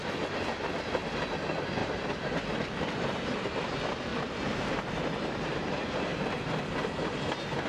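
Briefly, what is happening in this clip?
Freight cars of a long mixed freight train rolling past close by: a steady rumble of steel wheels on rail with a continuous clickety-clack of wheels passing over rail joints.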